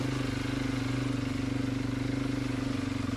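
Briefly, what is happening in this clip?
ATV (quad bike) engine running at a steady, unchanging pitch close to the microphone.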